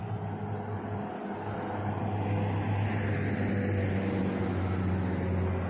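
Steady engine drone with a hum of evenly spaced low tones, swelling to its loudest about halfway through and then easing off.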